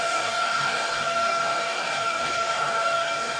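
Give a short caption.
Metal lathe running at a steady speed with a constant whine.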